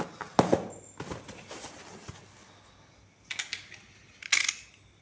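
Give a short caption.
Box cutter slicing packing tape and cardboard on a parcel, with tape tearing and the box being turned over: scattered scrapes and taps.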